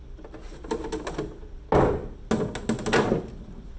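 Handling noise: a run of light clicks and taps, with one sharp knock about two seconds in.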